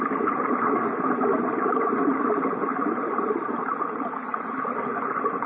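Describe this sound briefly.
Underwater sound of a scuba diver's regulator.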